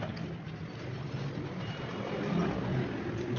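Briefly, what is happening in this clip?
Pigeon cooing in low, repeated phrases, over a steady background hum.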